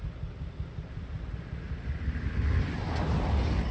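Decorated truck's diesel engine running low and steady as it pulls slowly away, with a car passing close by, growing louder over the last two seconds.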